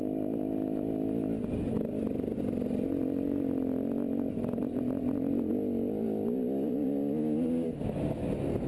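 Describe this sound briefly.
Dirt bike engine running under load, its pitch rising and falling over and over as the throttle is worked, with a few brief drop-offs where the engine note dips before picking up again.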